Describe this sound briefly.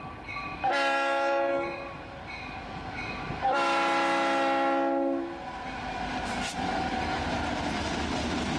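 Air horn of a CSX freight led by an ex-Seaboard SD50 locomotive, blowing a chord of several notes in the grade-crossing pattern: long, long, short, long.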